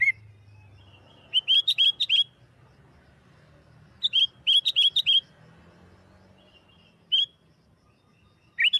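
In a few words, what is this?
bulbul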